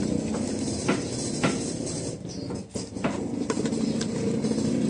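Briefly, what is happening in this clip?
A metal ladle scraping and clinking in a pot of chicken curry as the curry is ladled into a bowl, with scattered small clicks.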